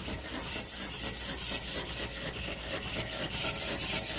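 Homemade wood-fired alpha Stirling engine running steadily, with a rhythmic rasping squeak at every stroke, several times a second. The owner thinks the squeak is air passing one of the piston seals.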